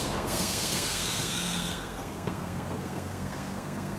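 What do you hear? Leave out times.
Vintage New York City subway train of R33WF and R36WF cars rolling slowly on elevated track, a steady rumble of wheels and motors.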